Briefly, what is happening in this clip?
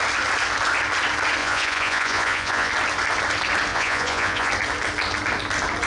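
Audience applauding.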